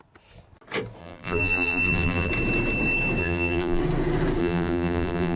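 Diesel engine of a John Deere 310 backhoe starting up about a second in and then running steadily. A steady high beep sounds with it for about two seconds.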